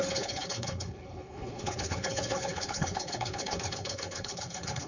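Turning tool cutting an oak crotch blank spinning on a wood lathe at about 450 rpm, a loud rhythmic cutting noise. The cut eases for under a second about a second in, then carries on.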